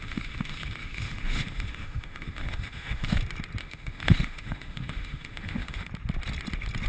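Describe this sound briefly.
Mountain bike riding fast down a dirt trail: a steady rumble of tyres and air with rattling, and several sharp knocks as the bike hits bumps.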